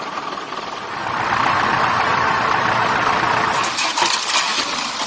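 Road-works truck engine running steadily, growing louder about a second in. Several sharp clicks and scrapes come in the last couple of seconds, matching a shovel working material around a manhole frame.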